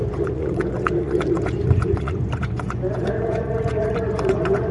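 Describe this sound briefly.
Dog lapping water from a plastic bucket: a quick, steady run of wet clicks.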